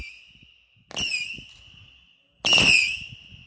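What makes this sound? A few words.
firework battery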